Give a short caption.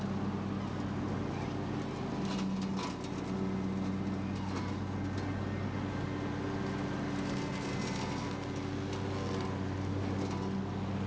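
Husqvarna YTH22V46 lawn tractor's V-twin engine running steadily under load as the mower deck cuts through brush and tall weeds, with repeated sharp cracks and snaps of stems and sticks hitting the blades.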